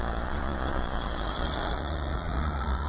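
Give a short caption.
A vehicle's engine idling with a steady low hum.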